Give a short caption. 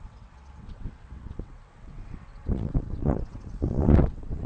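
Footsteps on a concrete floor.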